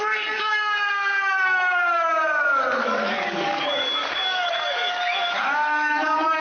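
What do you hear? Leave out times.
Ring announcer's amplified voice over the arena PA, stretching syllables into three long drawn-out calls.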